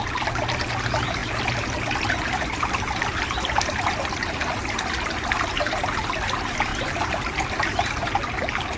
Chaumont-Gistoux, Belgique - The Train river
The Train river, a small stream inside the woods, and sometimes, a distant dog barking.
Chaumont-Gistoux, Belgium, 15 August